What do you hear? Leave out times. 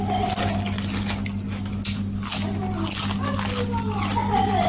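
Iceberg lettuce being bitten and chewed.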